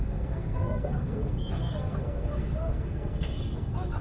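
Chatter of a crowd of young men talking over one another outdoors, over a steady low rumble.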